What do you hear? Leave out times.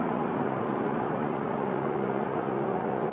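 Ski race boat engines running hard at speed on the water, a steady engine note.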